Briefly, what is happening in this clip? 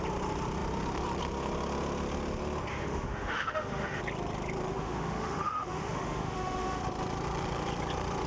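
Rental go-kart's small engine running hard, heard from the driver's seat, its pitch rising and falling as the kart accelerates on the straights and slows for corners.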